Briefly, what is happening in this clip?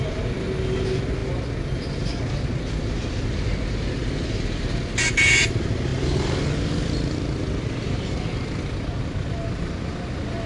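Heavy road traffic.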